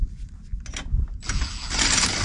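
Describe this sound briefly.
Hand ratchet clicking in three spells as the valve cover bolts on a Honda HRX217 mower engine are loosened. Scattered metal clicks and clinks follow as a screwdriver pries the valve cover off.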